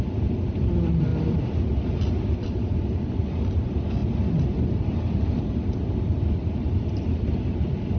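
Steady low rumble of a car heard from inside its cabin, with faint chewing sounds over it.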